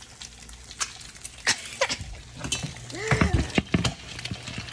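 Eggs frying in oil in a pan, with scattered pops and crackles from the spattering oil. About three seconds in there is a short wavering vocal sound with low thumps as the phone is moved.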